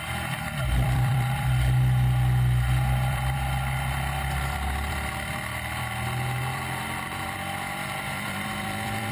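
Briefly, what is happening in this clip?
Classic racing sidecar outfit's engine running hard at track speed, its revs dropping and climbing again several times as it is worked through gear changes and corners.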